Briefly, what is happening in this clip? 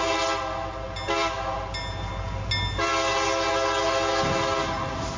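A diesel locomotive's multi-chime air horn sounds a long blast, a short one and another long one over the rumble of its engine as it approaches a grade crossing.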